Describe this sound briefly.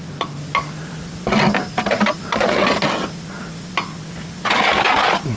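Wet Poly-bond and sand patching mix being scraped out of a plastic bucket: several short scraping strokes with pauses between them, and a few sharp ticks.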